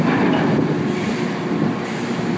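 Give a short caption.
Heavy diesel machinery running steadily during log loading in a ship's hold, with scattered knocks and clanks.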